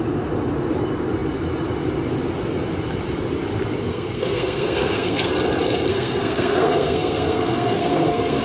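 Meat sizzling in a frying pan over a lit camping gas stove, with the burner's steady rushing noise underneath. The sizzle grows as more pieces are laid in, stepping up about four and a half seconds in.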